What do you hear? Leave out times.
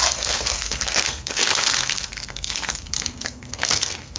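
Clear plastic packaging bags around squishy toys crinkling irregularly as they are handled.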